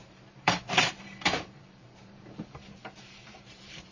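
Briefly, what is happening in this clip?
Cardstock and a scoring board being handled as the scored card is taken off the board.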